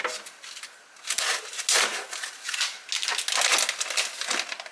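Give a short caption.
Refrigerator contents being handled and put away: sharp clicks and knocks of containers set into clear plastic shelves and drawers.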